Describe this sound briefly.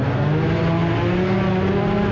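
Dirt-track race car's engine heard from inside the cockpit.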